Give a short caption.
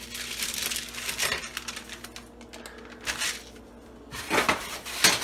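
Kitchen clatter.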